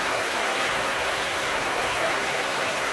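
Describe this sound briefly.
Vacuum cleaner running steadily: an even rush of air with a faint steady whine under it.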